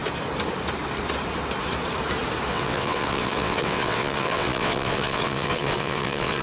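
Miniature railway train drawing closer: a steady running rumble that grows gradually louder, with sharp clicks from the wheels on the track coming more often in the second half.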